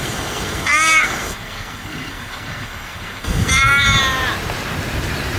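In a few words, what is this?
raven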